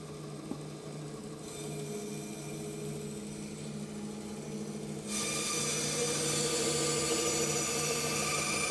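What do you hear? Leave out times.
Bandsaw running.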